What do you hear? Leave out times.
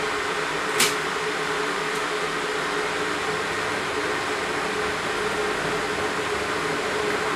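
A steady layered drone of household electrical appliances, a constant hum with a whirring hiss over it.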